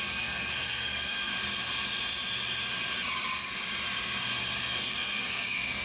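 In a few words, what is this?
band saw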